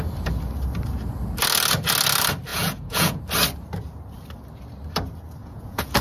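Cordless impact wrench run in short bursts on the rear suspension bolts: two half-second bursts about one and a half seconds in, then three brief ones.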